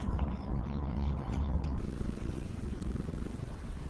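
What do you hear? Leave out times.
Domestic cat purring, a low steady rumble.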